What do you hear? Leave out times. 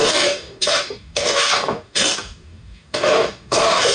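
Chopped vegetables being scraped off a cutting board into a plastic salad bowl with a utensil.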